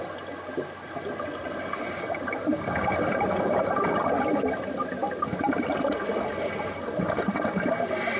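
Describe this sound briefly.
Scuba diver breathing through a regulator underwater.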